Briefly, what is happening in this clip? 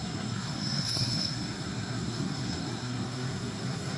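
A road vehicle passing by.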